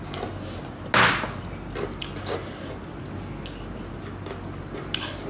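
A drinking glass set down on a wooden serving board: a single sharp knock about a second in. Faint small clicks and taps follow as she eats rice with her fingers.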